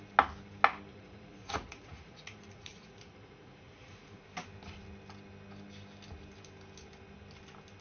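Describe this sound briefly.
Cleaver on a wooden cutting board.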